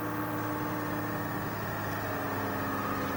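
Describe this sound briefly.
A milk tanker lorry's diesel engine heard from inside the cab, running steadily at road speed.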